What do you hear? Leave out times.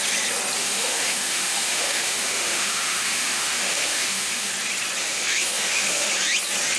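Steady outdoor hiss of water and insects.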